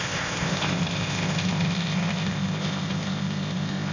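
Small outboard motor on an inflatable dinghy running under way, its pitch rising a little about a second in and then holding steady.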